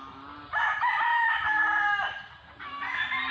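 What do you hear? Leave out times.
Roosters crowing, with chickens clucking: a few short clucks early.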